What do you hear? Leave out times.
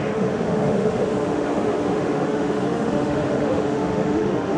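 An 8.5-tonne Kubota excavator's diesel engine running steadily, with hydraulic whine rising and falling as the tiltrotator and grapple are worked. There are a few short knocks.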